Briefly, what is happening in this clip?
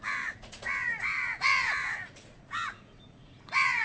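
House crows cawing.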